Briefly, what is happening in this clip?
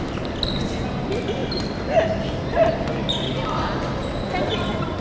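Reverberant badminton hall: sports shoes squeaking on the wooden court floor and the sharp pops of rackets hitting shuttlecocks, with voices in the background.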